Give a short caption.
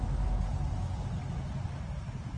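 Pickup truck engine running as the truck drives through shallow floodwater, its tyres splashing and throwing spray.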